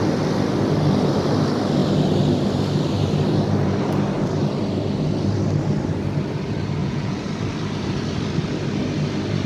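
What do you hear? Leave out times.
Engines of a twin-engine turboprop Air Force plane taxiing slowly on the runway, a steady propeller drone with a low hum.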